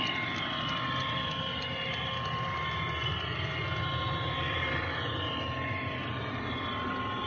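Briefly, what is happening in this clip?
Model spoil train running steadily along the track: a constant motor hum with a steady whine over it, higher whines that rise and fall, and a run of light regular clicks from the wheels on the rails.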